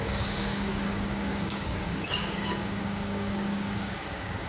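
Barth Tornado 60 coffee roaster running with its new burner lit: a steady roar of flame and blower with a low hum under it. Two sharp clicks come about one and a half seconds in.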